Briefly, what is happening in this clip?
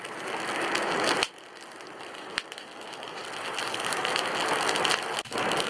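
Charcoal forge fire under a bellows blast, hissing and crackling as the coals burn hot and throw sparks. The blast comes in long swells that cut off suddenly.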